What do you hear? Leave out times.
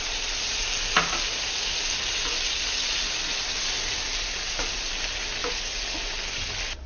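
Hot chicken masala sizzling in a frying pan as boiled water is poured in, with a metal slotted spatula stirring and clicking against the pan a few times.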